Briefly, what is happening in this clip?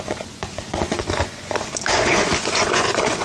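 Hand rummaging through an iridescent plastic makeup bag: crinkling of the bag with many small sharp clicks and rustles as the makeup items inside are moved about.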